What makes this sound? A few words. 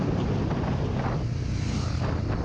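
dirt bike engine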